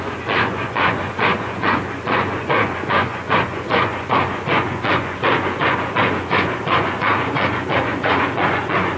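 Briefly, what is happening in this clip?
New South Wales Government Railways 38 class 4-6-2 Pacific steam locomotive under way.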